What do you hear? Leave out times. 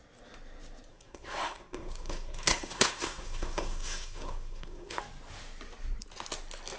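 Plastic shrink-wrap being slit with a box cutter and torn off a cardboard trading-card hobby box, the film crinkling and tearing in irregular bursts with cardboard handling clicks in between.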